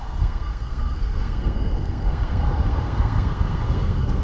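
Benelli BN 125 motorcycle's single-cylinder engine running while riding, under a strong, fluctuating wind rumble on the microphone.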